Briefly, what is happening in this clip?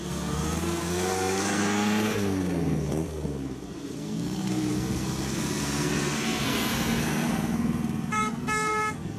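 Classic cars driving past one after another, their engines running.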